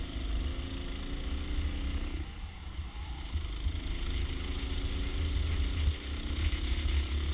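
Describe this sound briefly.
Racing kart engine heard onboard at full race speed. Its pitch climbs again and again under acceleration and falls away in short dips where the throttle comes off for corners.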